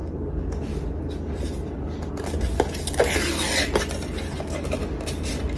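Paper wrapper being peeled and torn off a cardboard tube can of refrigerated cinnamon-roll dough, in short rustling rips, a few around the middle and again near the end.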